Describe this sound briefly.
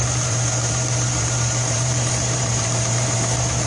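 Steady hum of a small electric motor turning a fishing rod slowly in a rod-wrapping machine, with a faint high whine over it.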